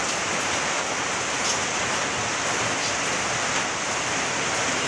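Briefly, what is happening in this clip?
Heavy tropical rain falling steadily, with streams of runoff pouring off a roof edge and splashing below.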